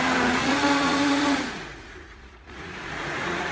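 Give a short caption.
Vitamix blender motor running under load in two bursts, puréeing a thick chickpea mixture.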